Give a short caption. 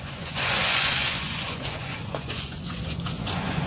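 Dense sponges being squeezed in thick foamy pine-cleaner suds.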